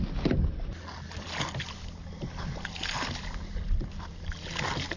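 Bilge pump being worked to draw water out of a flooded kayak hull, with a swishing, gurgling stroke about every second and a half. Wind rumbles on the microphone underneath.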